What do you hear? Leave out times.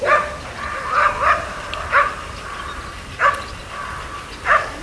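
A dog barking and yelping repeatedly in short, high calls at uneven spacing.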